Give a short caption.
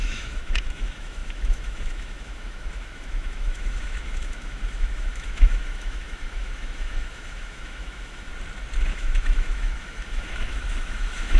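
Bicycle riding over a rough earth path: a steady low rumble of wind buffeting the camera microphone, with scattered clicks and jolts from the bike bumping over the ground.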